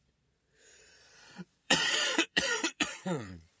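A man coughing three times in quick succession, about two seconds in.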